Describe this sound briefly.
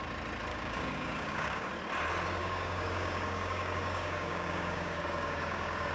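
John Deere 410G backhoe's 4045TT four-cylinder turbo diesel running steadily while the front loader arms are raised and the bucket tilted hydraulically.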